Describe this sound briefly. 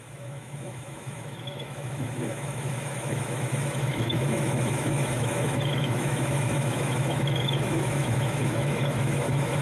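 Manual metal lathe running and boring out the centre of a metal billet: a steady motor hum under the hiss of the cutting tool, with a thin high whine and a few faint ticks.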